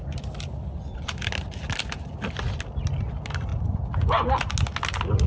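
Eight-week-old puppies playing: scattered clicks and crunches of paws and the plastic dish on gravel, then brief puppy yips from about four seconds in.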